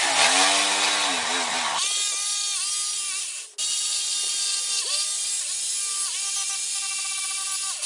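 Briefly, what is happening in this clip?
AEG jigsaw cutting a curve in a clamped wooden board. The motor's whine dips in pitch now and then as the blade bites.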